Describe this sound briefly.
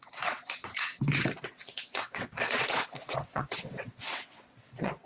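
Rustling, crinkling and tearing of card-box packaging and wrapped packs being handled as a box of 2016-17 Upper Deck Ice hockey cards is opened: a string of irregular crackles and rustles.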